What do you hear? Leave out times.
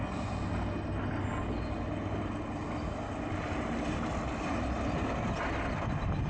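Harbour workboat's engine running steadily with a low hum while plough dredging.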